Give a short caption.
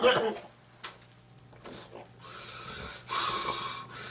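A person's heavy, uneven breathing.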